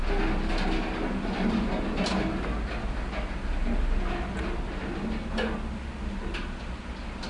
Flat nr. A.Navoi National Park, Tashkent - rain cascade
rain cascading off splash-boards at the back of third floor flat, recorded from open window
Tashkent, Uzbekistan, 22 March 2004